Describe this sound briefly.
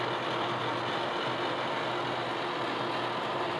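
Lucas 441B-48 horizontal boring mill's 8-inch face mill cutting across a steel angle plate.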